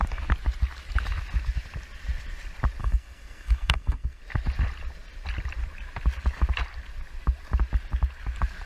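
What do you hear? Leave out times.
Rushing whitewater heard from a raft, with many short sharp knocks and low thumps scattered through it.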